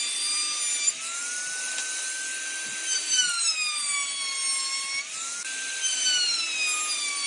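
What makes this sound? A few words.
router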